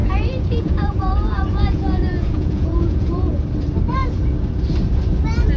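Leyland Leopard PSU3R coach's diesel engine running, a steady low rumble heard from inside the saloon, under the chatter of passengers.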